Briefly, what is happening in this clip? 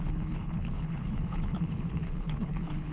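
Riding noise from an MS Energy X10 electric scooter: steady wind and road rumble with rattles and knocks from bumps.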